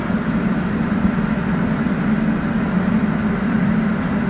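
Steady low hum with an even hiss, a kitchen appliance running without change.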